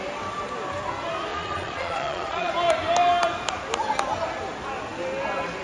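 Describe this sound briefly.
Spectators cheering and shouting over one another during a swimming race, no single voice clear.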